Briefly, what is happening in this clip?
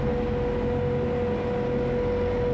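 A Friendship Boat water taxi's engine running steadily at cruising speed: a constant drone with a steady whine over a low rumble.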